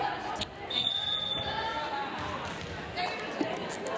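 Referee's whistle, one short steady blast about a second in, over spectators' chatter echoing in a gym hall, with a few sharp thuds of a volleyball.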